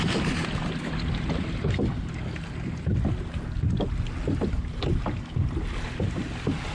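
Irregular low knocks and thumps on a plastic kayak as a freshly landed flounder in a landing net is handled and unhooked.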